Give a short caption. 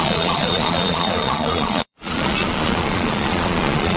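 A siren yelping, its pitch sweeping quickly up and down over and over, above motorcycle engine and traffic noise.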